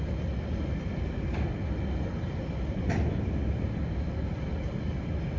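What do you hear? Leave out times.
Freight wagons, loaded coal hoppers and container flats, rolling steadily past over a level crossing: a continuous rumble of steel wheels on rail.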